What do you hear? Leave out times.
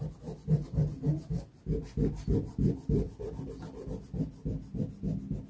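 Rubber eraser rubbing back and forth on drawing paper in quick repeated strokes, lifting off pencil underdrawing from an ink sketch.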